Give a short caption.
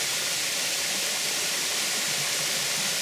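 Steady rush of water from a small woodland waterfall and a shallow creek splashing over rocks.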